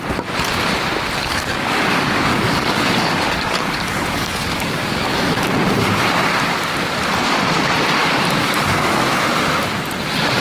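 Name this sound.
waves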